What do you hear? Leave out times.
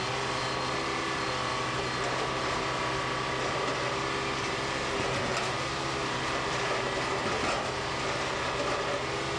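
Harsco Rail NTC track-laying machine's tie gantry and tie cars at work.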